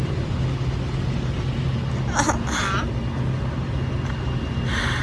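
Steady low drone of engine and road noise inside a moving car's cabin. A couple of brief vocal sounds come about halfway through.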